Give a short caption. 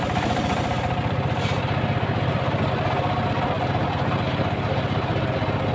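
Homemade engine-driven circular sawmill running steadily, its blade spinning as a mahogany log is fed along the table into it, with a steady whine over the engine noise.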